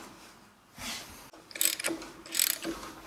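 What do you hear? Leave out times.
A few sharp metal clicks and knocks from work on the mower head.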